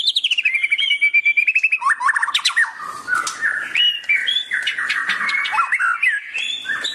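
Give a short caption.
White-rumped shama (murai batu) singing continuously: a long, varied run of rich whistles, quick trills and sweeping notes in rapid phrases, broken by a few short pauses.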